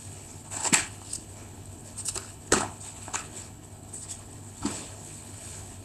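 Handling noise: a scattering of light taps and clicks as the phone and the white cardboard box packaging are picked up and moved, over a faint steady hum.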